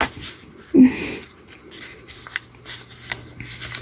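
Glossy catalog pages being handled: a few soft clicks and paper rustles, with a brief voiced sound from a person about a second in. Near the end the paper rustle builds as a page begins to turn.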